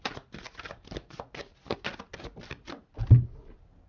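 Tarot cards shuffled by hand: a quick, even run of card snaps, about six a second, then a single loud low thump a little over three seconds in.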